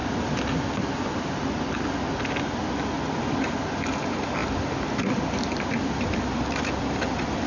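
Plastic packaging crinkling and crackling as it is handled by hand: a thin plastic wrap and a clear plastic blister tray, in scattered small clicks, the sharpest about four and a half seconds in.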